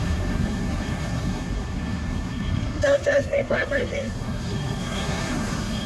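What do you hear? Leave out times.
Steady city road traffic: a continuous rumble of passing cars and buses.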